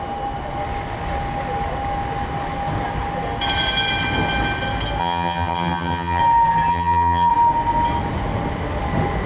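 Vintage electric streetcar rumbling closer along its rails, growing louder as it comes. From about three and a half seconds in, high steady squealing tones join as it rounds the curve at the junction, and they are loudest for a couple of seconds near the end.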